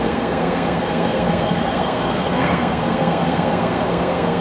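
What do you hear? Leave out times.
Emco Maier ET-425 CNC turning center running its machining cycle, heard through the closed door glass: a steady whir of the spindles at speed under a hiss of coolant spray, with a faint steady whine.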